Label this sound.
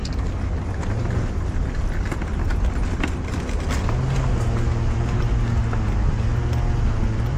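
engine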